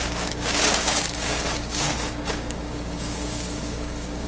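Crinkle-cut kraft paper shred rustling and crackling as hands press and pack it down into a cardboard shipping box, several rustles in the first couple of seconds, then softer.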